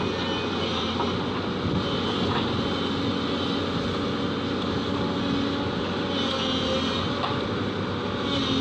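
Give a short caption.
SANY crawler excavator's diesel engine and hydraulics running steadily under load as it digs sand and loads it into a truck.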